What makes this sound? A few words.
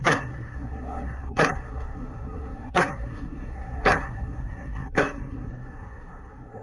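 airsoft pistol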